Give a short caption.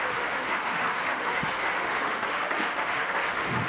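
Audience clapping steadily.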